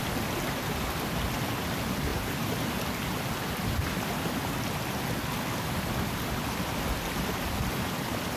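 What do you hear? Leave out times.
Highland mountain river flowing steadily over rocks, a constant even rush of water.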